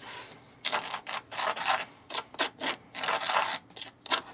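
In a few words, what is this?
plastic rustling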